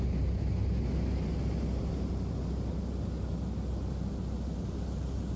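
Fire engines running and pumping, a steady loud rushing noise over a deep rumble, with no breaks or single events.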